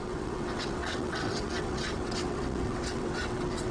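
Small paintbrush stroking and dabbing oil paint along the panel lines of a plastic scale model: faint, irregular scratchy brush strokes against the plastic, a few a second, over a faint steady hum.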